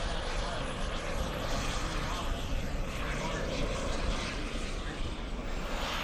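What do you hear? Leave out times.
The turbine engine of an RC scale Yak-130 jet whines while the model taxis on the runway, with wind rumbling on the microphone.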